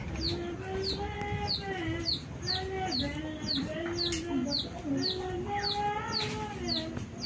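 Chickens clucking with drawn-out low, wavering calls, over a high, falling chirp repeated about twice a second.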